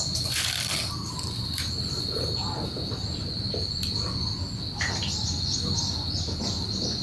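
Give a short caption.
Insects trilling.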